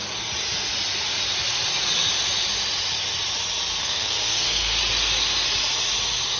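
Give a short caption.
3M Accuspray gravity-feed spray gun spraying gelcoat with compressed air at about 35 psi: a steady hiss that swells and fades with each pass along the hull.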